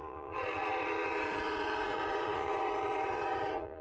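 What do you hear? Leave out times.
Amtrak P42DC Genesis locomotive's multi-note air horn sounding one long blast as the train departs.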